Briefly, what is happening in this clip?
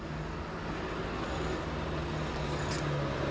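Road traffic with a vehicle engine running close by.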